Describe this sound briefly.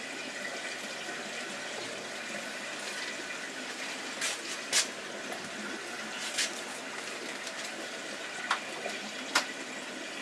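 Steady bubbling and trickling of aquarium aeration: air bubbles rising through the water of a goldfish tank from an air-lift filter.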